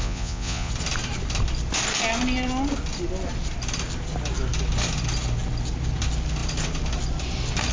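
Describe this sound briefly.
Shopping cart rolling over a concrete floor, its wire basket and wheels rattling in a steady run of small clicks over a low steady hum.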